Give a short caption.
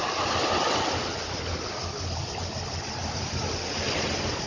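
Small waves washing onto a sand and pebble beach, with the voices of bathers in the background.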